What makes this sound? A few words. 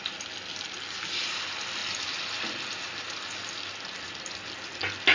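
frying chicken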